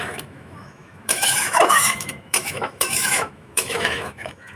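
A metal spoon stirs a thick egg curry in a metal pan, scraping against the pan's sides and bottom. After a short quiet spell there are four or five scraping strokes, starting about a second in.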